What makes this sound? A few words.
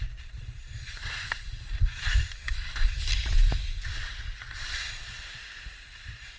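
wind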